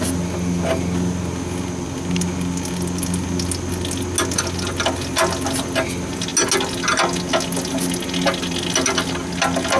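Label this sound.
wrench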